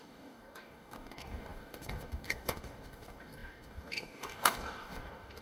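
Badminton rackets striking a shuttlecock in a fast doubles rally: a run of sharp cracks, the loudest about four and a half seconds in, with short squeaks of shoes on the court mat.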